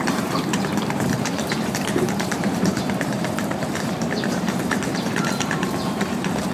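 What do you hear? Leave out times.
Footsteps of someone walking on brick paving, a quick run of short irregular taps over a steady outdoor background hiss.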